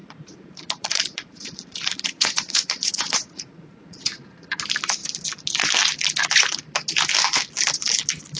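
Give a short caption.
Scissors snipping into a tight foil trading-card pack.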